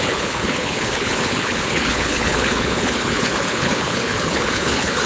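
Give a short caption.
Clear mountain river rushing over shallow rapids: a steady wash of water.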